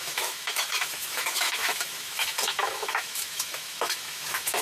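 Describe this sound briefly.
Cordless drill-driver running in short bursts, driving screws into a wooden frame corner. After a short pause comes a long run of quick clicks and rattles as a ratcheting band clamp's strap is released and pulled off the frame.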